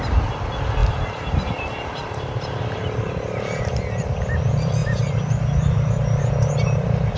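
Open-air ambience: a steady low rumble with small birds chirping, including a quick run of about ten high notes in the middle. The sound drops out for an instant near the end.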